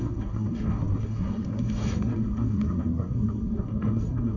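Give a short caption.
Sailboat's engine running steadily with a low, even hum.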